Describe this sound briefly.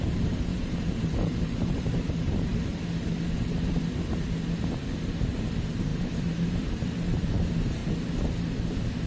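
Steady low rumbling background noise with a constant hum.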